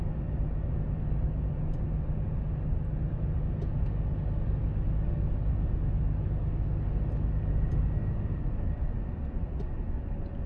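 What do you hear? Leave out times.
Volvo FH truck driving on a wet road, heard inside the cab: a steady low drone of the diesel engine and tyres on wet tarmac, with a few faint ticks.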